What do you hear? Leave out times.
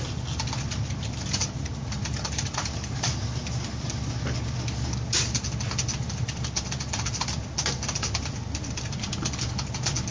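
Pen nib scratching across sketch-card stock in short, quick strokes while inking line work, with a few sharper taps, over a steady low hum.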